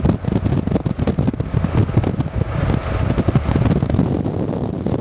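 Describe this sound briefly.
Wind buffeting the microphone inside a moving car, a loud, ragged rumble with car road noise underneath.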